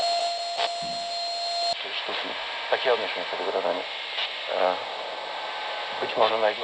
bonifazius, bürknerstr. - sw-radio
13.12.2008 15:00, cheap short wave radio, quick check if it works